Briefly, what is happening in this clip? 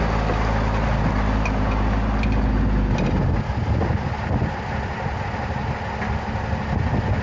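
1980 Scania LS 111's 11-litre six-cylinder diesel engine running.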